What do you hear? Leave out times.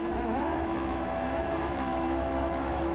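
Drag-racing motorcycle engines running in the staging lanes.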